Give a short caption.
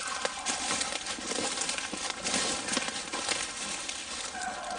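Footsteps crunching and rustling through deep dry leaf litter at a brisk walk, with twigs and brush snapping and scraping along.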